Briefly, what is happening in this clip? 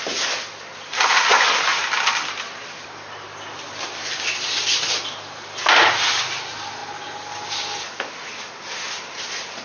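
Gloved hands working loose potting soil in a plastic planter box: repeated grainy rustling and scraping as the soil is spread, pressed and scooped.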